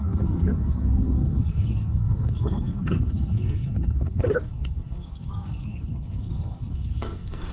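Steady high-pitched insect drone over a low outdoor rumble, with a short, louder close knock or rustle about four and a half seconds in. The insect sound cuts off abruptly near the end.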